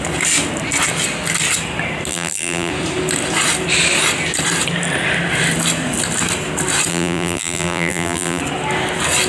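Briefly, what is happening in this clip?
Table knife and fork scraping and clicking against a ceramic plate while cutting boiled chicken into small pieces, in light irregular taps and scrapes.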